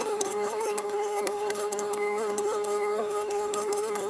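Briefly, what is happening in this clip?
A motor-driven machine running at a steady pitch, with a gritty, rasping noise and many fine ticks over it.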